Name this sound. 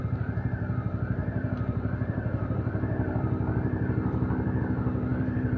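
siren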